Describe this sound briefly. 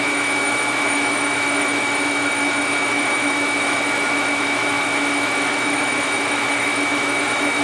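TIG welder running.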